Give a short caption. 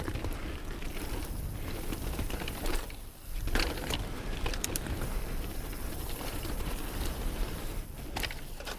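Devinci Wilson downhill mountain bike rolling fast down a dirt singletrack: tyres running over dirt and roots with chain and frame clattering over the bumps, under heavy wind rumble on the action-camera microphone. The tyres are pumped hard to about 40 psi, so the small bumps come through as rattle.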